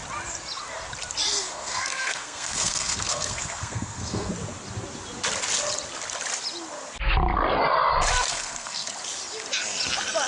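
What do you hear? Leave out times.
Pool water splashing as a child swims and surfaces, with children's voices around.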